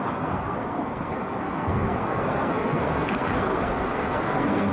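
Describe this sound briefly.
Rushing water of river rapids churning around a wooden boat, with wind buffeting the microphone.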